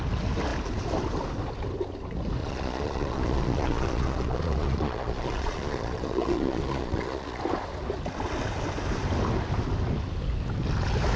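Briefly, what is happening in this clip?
Small sea waves washing and splashing against a rock ledge, with wind buffeting the microphone.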